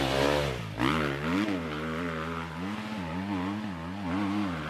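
Enduro dirt bike engine revving hard on a steep dirt hill climb, its pitch rising and falling over and over as the throttle is worked. In the second half the pitch swings up and down about twice a second.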